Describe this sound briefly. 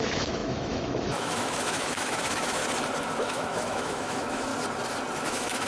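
Crosnes (Chinese artichoke tubers) being scrubbed vigorously with coarse salt inside a cotton tea towel to strip off their skins' impurities: a steady rustling rub of cloth with small scattered ticks.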